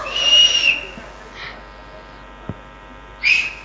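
Audience members whistling: a steady high whistle held for under a second at the start, then a second short whistle near the end.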